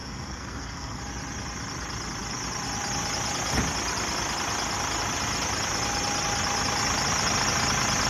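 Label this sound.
truck engine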